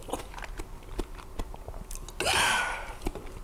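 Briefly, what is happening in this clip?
Close-up eating of soy-sauce-marinated raw blue crab (ganjang gejang): biting into the crab and chewing, with sharp crunching sounds.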